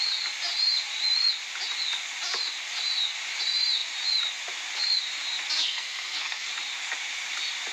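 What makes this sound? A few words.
pigeon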